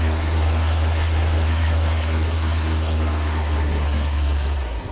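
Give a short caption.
Freshly built 1914cc VW air-cooled flat-four with dual 44 IDF Weber carburetors running steadily on an engine stand, through a temporary header and muffler.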